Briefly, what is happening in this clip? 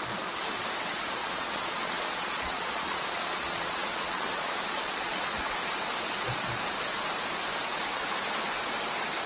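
A pondless waterfall with water spilling steadily over stone ledges and running through a shallow rocky stream bed.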